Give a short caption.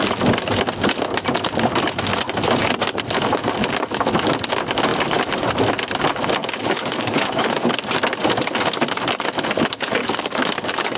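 Hailstones hitting a moving vehicle's roof and windshield, a dense, continuous clatter of many small impacts, heard from inside the cab.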